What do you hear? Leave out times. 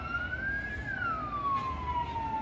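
SAMU ambulance siren sounding over low traffic rumble.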